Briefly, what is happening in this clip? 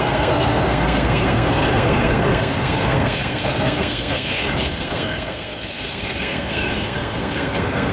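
Autorack freight cars rolling past: a steady rumble of steel wheels on rail, with a thin high wheel squeal over it.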